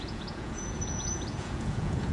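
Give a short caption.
Diesel shunting locomotive running at low speed, its engine giving a steady low drone, with small clanks and ticks from the wheels.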